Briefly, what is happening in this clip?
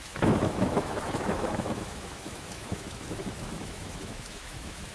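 Steady rain, with two loud claps of thunder.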